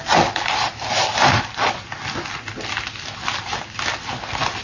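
A diamond painting kit's canvas and packaging being handled, crinkling and rustling in short, irregular strokes.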